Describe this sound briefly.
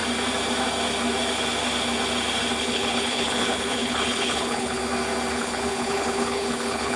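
Warco metal lathe running steadily with its motor and gear hum while a turning tool takes a light cut on a spinning aluminium part.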